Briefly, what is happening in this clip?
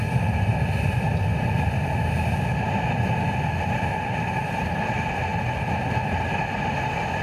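Motorboat running at speed, its motor a steady whine over rushing water and wind on the microphone.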